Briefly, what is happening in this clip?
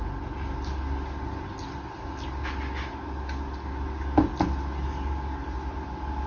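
Fingers squishing and mixing cooked rice on a plastic plate, with many small wet clicks and a few sharper knocks, over a steady low hum.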